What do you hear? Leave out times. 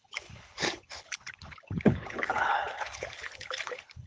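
Water lapping and splashing against the hull and outrigger float of a small outrigger boat.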